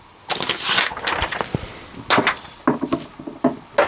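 A sheet of paper being pulled off and handled, rustling, followed by a string of short, light clicks and knocks.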